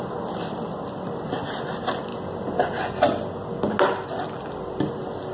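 Kitchen knife cutting raw pork steak into small pieces on a cutting board: scattered, irregular knocks of the blade against the board, the sharpest one a little past halfway.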